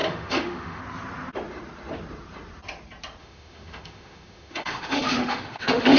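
Scattered metallic clinks, knocks and clicks of hand tools working the axle and leaf spring hardware of a pickup's rear suspension, busier and louder from about four and a half seconds in.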